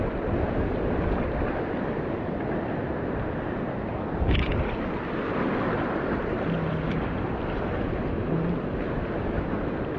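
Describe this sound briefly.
Surf washing and breaking over a shallow reef at the water's edge, with wind buffeting the microphone.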